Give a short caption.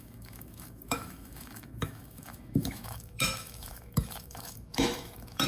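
Kitchen utensil knocking and clinking against a dish.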